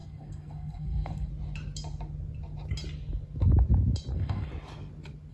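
Hands working chicken pieces into seasoned flour in a plastic bowl: soft scattered clicks and rustles, with a dull thump about three and a half seconds in, over a faint steady hum.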